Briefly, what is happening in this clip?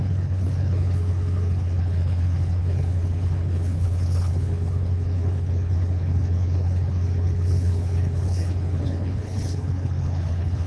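Komatsu PC3000 mining excavator running as it works, heard from inside the cab: a steady low drone.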